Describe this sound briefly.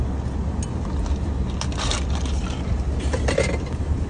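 Car engine idling steadily, heard from inside the cabin.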